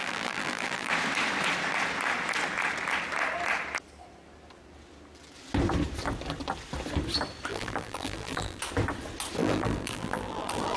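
Table tennis rally: the ball clicking off the bats and table in quick, sharp knocks over hall crowd noise. The sound drops out for a couple of seconds near the middle, then the knocks resume.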